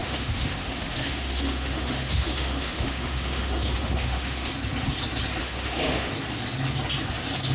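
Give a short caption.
Garden ambience.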